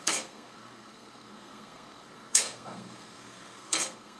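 Heavy relays of a high-voltage transmitter power supply's step-start circuit clacking, three sharp clacks over a low steady hum. The circuit switches the supply on in stages to hold off the transformer's large inrush surge at power-up.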